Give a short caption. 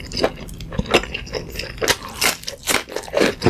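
Close-miked eating of black-bean-sauce instant noodles with beef: steady wet chewing and smacking, with crunchy bites of raw green onion.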